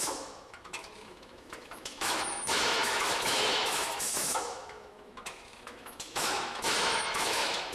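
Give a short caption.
A mechanical test rig repeatedly cycling a door panel and latch against a metal frame.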